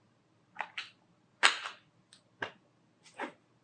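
Cardboard and paper cosmetic packaging being handled: a string of about seven brief clicks and rustles with quiet between them, the loudest a little over one and a half seconds in.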